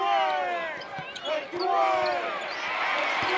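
Basketball dribbled on a hardwood court, with sneakers squeaking on the floor in long, falling squeals.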